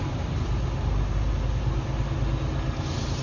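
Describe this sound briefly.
Semi truck's diesel engine running at low speed, heard from inside the cab as a steady low rumble.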